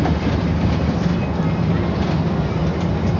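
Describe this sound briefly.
Engine and road noise heard from inside a moving bus: a steady rumble with an engine hum that shifts in pitch now and then.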